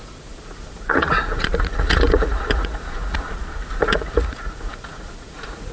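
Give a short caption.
Mountain bike on a dirt downhill trail.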